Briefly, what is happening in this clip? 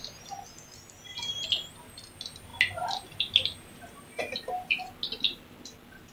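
Light scattered pops and crackles of hot oil as par-fried potato strips are lifted out with a wire spider skimmer.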